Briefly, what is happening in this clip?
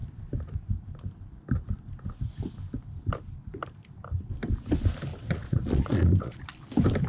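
A small catfish is fought to the side of a kayak and brought aboard. A run of small, irregular clicks and knocks comes first.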